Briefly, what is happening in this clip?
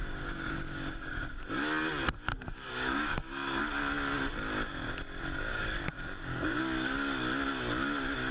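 Yamaha WR450F dirt bike's single-cylinder four-stroke engine revving up and falling back over and over as it is ridden hard through the gears on a rough dirt trail, heard close from a handlebar-mounted camera.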